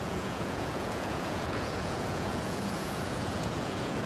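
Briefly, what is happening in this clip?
Storm wind blowing hard and steadily, with wind buffeting the microphone.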